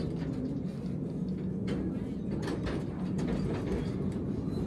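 Calico Mine Ride train cars rolling along the track, a steady low rumble with irregular clacks and rattles.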